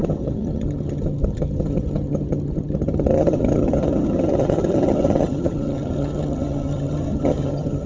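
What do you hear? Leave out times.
Two-stroke Yamaha RX motorcycle engine running at low speed, its revs repeatedly rising and falling as the bike is ridden over a rough dirt track.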